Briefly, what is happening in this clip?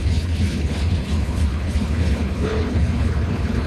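Freight train of covered hopper cars and tank cars rolling past at a grade crossing: a steady, even rumble of wheels on the rails.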